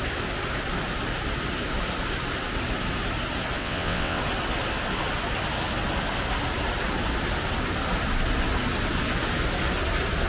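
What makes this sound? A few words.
waterfall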